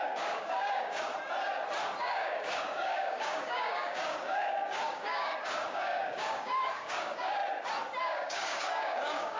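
A dense crowd of men chanting and shouting together, crossed by sharp hand slaps at roughly two a second.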